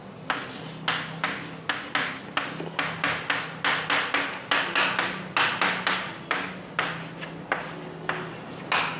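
Irregular series of sharp taps or clicks, about two to three a second, with a pause near the end before a last one, over a faint steady hum.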